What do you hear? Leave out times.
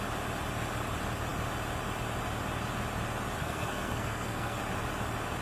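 Rice combine harvester's diesel engine and threshing machinery running steadily at constant speed.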